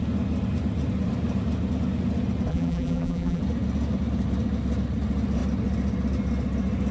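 North American Harvard trainer's Pratt & Whitney R-1340 nine-cylinder radial engine running steadily at low power while the aircraft taxis after landing, heard from inside the open cockpit.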